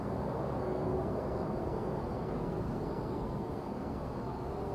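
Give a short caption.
Steady wash of distant highway traffic, with a constant high trill of crickets above it.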